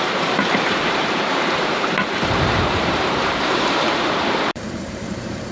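Steady rush of a fast river, with knife cuts knocking on a plastic cutting board: two light knocks about half a second in and a sharper one a little after two seconds. The rush cuts off suddenly about three-quarters of the way through, leaving a quieter steady hum.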